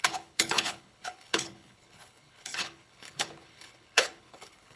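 Metal tongs clacking and scraping against a frying pan while tossing sautéing spinach: about seven sharp clatters, some with a brief metallic ring. Faint sizzling lies between the strokes.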